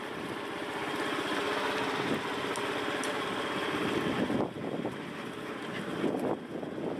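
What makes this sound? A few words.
motorcycle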